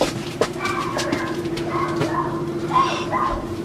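A dog whining in a run of short, high, wavering calls from about a second in.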